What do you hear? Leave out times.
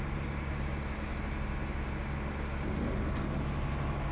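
Passenger boat's engine running at a steady low drone.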